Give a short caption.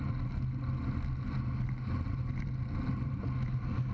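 Steady rumble of wind and road vibration picked up by a bicycle-mounted GoPro action camera in its housing while the bike rolls along a tarmac lane.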